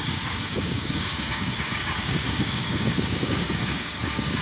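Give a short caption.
Steady hiss of wind and small waves washing on the shore.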